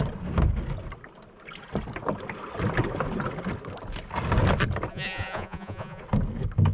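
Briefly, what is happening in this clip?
Canoe hull scraping and grinding over the rocks of a shallow riverbed as it is pushed along with the paddle used as a pole: the canoe is bottoming out in water too shallow to float it. The scraping comes in uneven bursts, with sharp knocks among them.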